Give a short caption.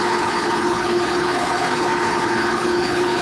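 A 2001 Hoover Runabout upright vacuum is handled with scattered clicks and knocks.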